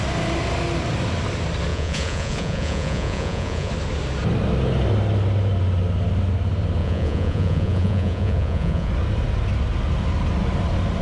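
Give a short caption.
Side-by-side UTV engine running steadily as it drives along.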